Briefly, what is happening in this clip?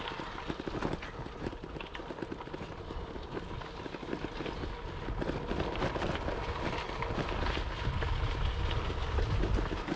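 Wind rumbling on the microphone of a camera riding on a bicycle along a gravel road, with the hiss of tyres rolling on gravel.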